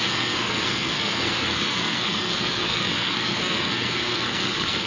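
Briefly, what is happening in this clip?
HO scale model train running: the model diesels' electric motors and gears whirring and the wheels rolling over the rails in a steady rushing noise.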